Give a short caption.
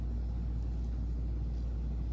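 Steady low hum, with a few faint light clicks and taps scattered through it.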